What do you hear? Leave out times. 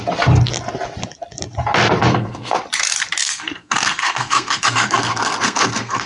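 Utility knife blade cutting and scraping through skateboard grip tape along the edge of the deck, in irregular stop-and-start rasping strokes.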